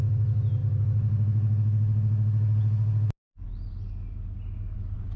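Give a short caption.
Steady low engine and road rumble inside a Chevrolet Suburban rolling slowly.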